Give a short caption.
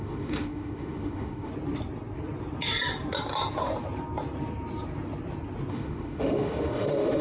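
Glass jar and metal screw-top lid being handled: scattered light clicks and knocks.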